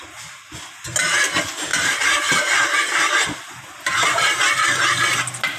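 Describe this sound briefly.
A metal spoon stirring whole garam masala spices in hot oil in an aluminium pot, scraping and clinking against the pot while the oil sizzles.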